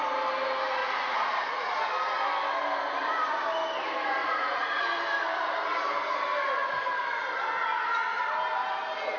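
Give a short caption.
Spectators in a wrestling crowd yelling and calling out over one another, with children's voices among them.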